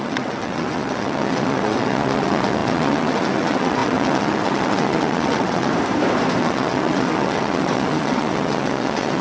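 Steady low hum and hiss of background noise.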